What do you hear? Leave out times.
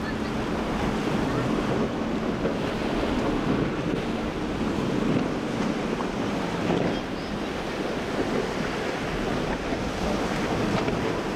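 Waves breaking and wind buffeting the microphone, with the outboard engines of a center-console boat running underneath as it crashes through the surf.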